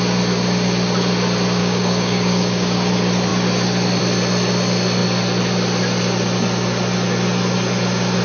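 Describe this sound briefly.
Steady electrical hum with a constant hiss over it, unchanging throughout: mains-powered aquarium pumps and filters running.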